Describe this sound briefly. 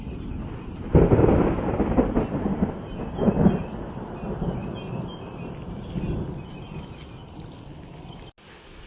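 Thunder from a severe thunderstorm.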